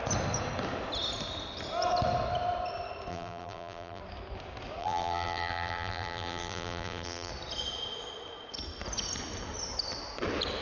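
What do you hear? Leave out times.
Futsal ball being kicked and bouncing on a hard indoor court, with sneakers squeaking on the floor, all echoing in a large sports hall; players call out now and then.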